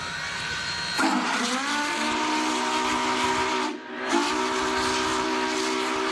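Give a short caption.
Union Pacific 844's steam whistle blowing two long blasts, a chord of several tones that starts a little sharp and settles, with a brief gap between the blasts. A steady hiss runs before and after them. Two long blasts is the standard signal that the brakes are released and the train is about to proceed.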